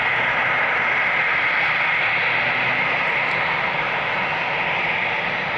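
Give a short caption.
The four jet engines of a Boeing 747-400 at takeoff thrust, as the jet lifts off and climbs away.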